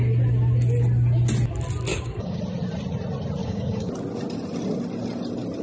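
Shopping cart rolling across a smooth store floor: a steady low rumble from the wheels for about two seconds, then a quieter, even rolling noise.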